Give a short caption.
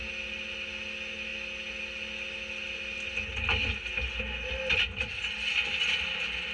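Diesel engine and hydraulics of an Autocar Leach rear-loader garbage truck running as the packer blade cycles to sweep and compact a box spring in the hopper.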